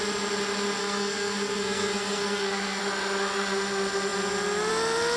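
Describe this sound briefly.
Motor and propeller of an FPV radio-controlled model aircraft, heard from the onboard camera.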